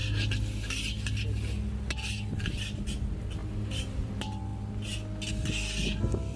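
Metal spatula scraping and stirring a heap of sesame seeds frying in a large wok. It makes rasping strokes about twice a second, with a brief lull in the middle.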